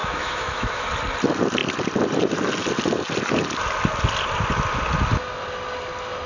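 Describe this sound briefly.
Water from a garden hose pouring and splashing onto potatoes in a metal basin as hands scrub them.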